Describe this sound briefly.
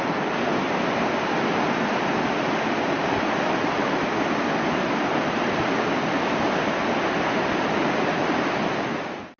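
Mountain stream running over rocks and shallow rapids, a steady rush of water.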